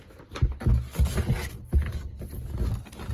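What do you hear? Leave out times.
Close handling noise as a vinyl record and its sleeve are moved about: irregular knocks, thumps and rustling.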